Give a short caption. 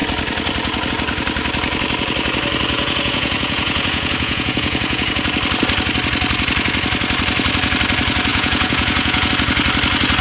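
Yanmar two-wheel hand tractor's single-cylinder diesel engine chugging steadily under load as it pulls a harrow through a flooded rice paddy.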